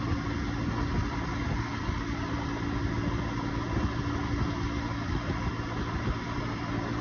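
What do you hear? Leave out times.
Honda motorcycle engine running steadily at cruising speed under wind and road noise.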